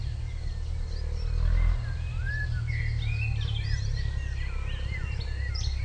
Barlovento, Spanien - Birds, Insects and a Quad
Birds, Insects and a Quad
A vibrant nature environment with lots of birds and insects is used as a playground for some individual fun.